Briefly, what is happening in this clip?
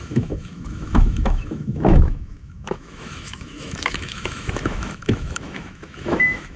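Scattered clicks, knocks and rattles.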